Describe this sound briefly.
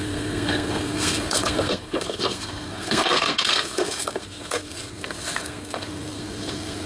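Small steel and brass lathe parts clicking and clanking as hands work a miniature lathe's carriage, handwheel handle and levers.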